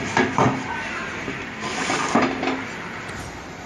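Aluminium pressure cooker lid clanking as it is closed and locked by its handle: a few sharp metal clicks in the first second, then fainter knocks about two seconds in.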